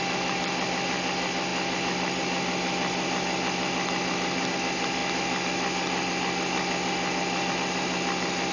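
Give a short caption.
Nespresso VirtuoLine brewer running steadily mid-brew, a constant motor whir with a fixed pitch as it spins the capsule to extract the coffee.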